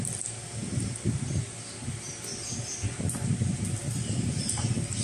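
Close-up chewing and wet mouth sounds of someone eating saucy cooked shrimp, in irregular bursts, with a few small clicks as shrimp are bitten and pulled apart by hand.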